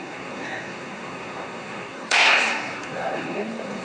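Baseball bat hitting a pitched ball once: a single sharp crack a little past halfway, trailing off in a short ringing tail.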